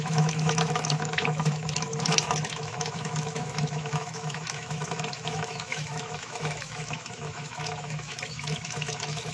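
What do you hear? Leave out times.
Tap water running into a basin of water, splashing as tomatoes are rubbed and rinsed under the stream. The flow gets louder for a moment.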